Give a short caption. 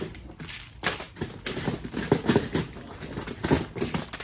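Plastic candy packaging crinkling and rustling as bags of Easter candy are handled and piled up, with scattered sharp knocks of packages and boxes being set down.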